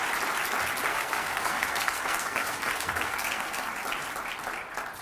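Audience applauding, a dense patter of many people clapping that fades near the end.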